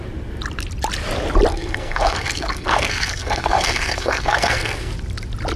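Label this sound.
water splash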